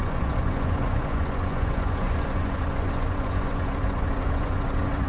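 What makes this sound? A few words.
truck engine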